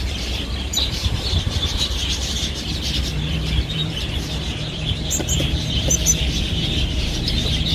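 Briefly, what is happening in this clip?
A flock of small aviary birds, canaries and finches, chirping and twittering without pause, over a low steady rumble.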